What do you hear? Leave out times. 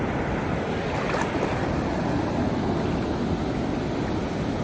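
Shallow sea surf washing steadily over a sandy beach, with wind buffeting the microphone.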